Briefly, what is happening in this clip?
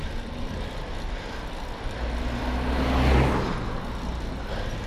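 Street traffic and road noise heard from a moving bicycle.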